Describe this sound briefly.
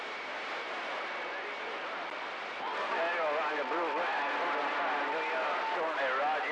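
CB radio receiver hissing with open-channel static and a faint steady whistle.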